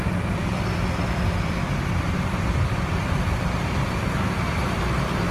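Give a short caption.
Diesel engines of John Deere tractors and a forage harvester running as the machines drive past on grass.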